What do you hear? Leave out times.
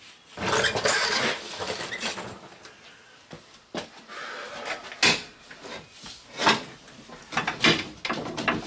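Metal transmission cooler lines clinking, knocking and scraping against the transmission and frame as they are worked into place by hand.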